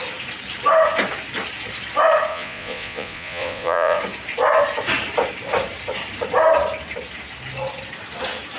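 A dog barking repeatedly, short loud barks about one every second or two, over a faint steady sizzle of coconut milk frying down in a pan.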